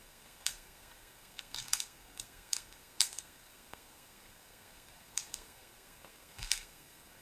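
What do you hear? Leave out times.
About a dozen light, sharp clicks and taps, spaced irregularly: small plastic RC car parts and M3×10 screws being handled and fitted by hand during assembly.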